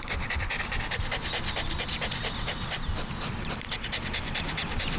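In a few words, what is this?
dog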